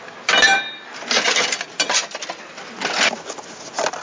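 Scrap metal clanking as someone rummages through a dumpster: one loud clang with a brief ring about half a second in, then a few softer scrapes and rattles.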